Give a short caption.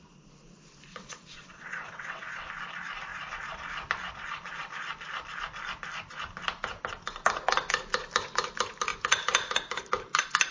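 Metal spoon stirring a thick sauce of mayonnaise, hot sauce and honey in a small ceramic bowl: a steady scraping.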